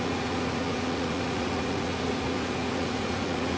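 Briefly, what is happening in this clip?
Steady drone of running machinery: a constant low hum and a thin high whine over a loud even hiss, unchanging throughout.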